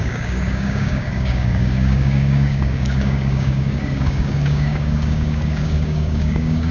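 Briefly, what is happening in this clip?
Tractor engine running steadily at low revs, a low, even hum.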